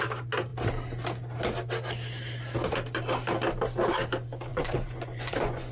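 Plastic side panel of a Canon PIXMA TS5120 inkjet printer being worked off its clips: irregular clicks, knocks and scraping of plastic on plastic as it is pried and pulled free.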